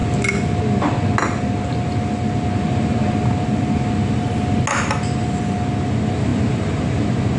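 Background din at a lunch table with a faint steady hum, broken by a few short clinks of tableware, the clearest about four and a half seconds in.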